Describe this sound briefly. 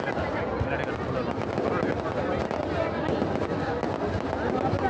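Fireworks going off overhead in a dense, continuous crackle, with a couple of sharper bangs.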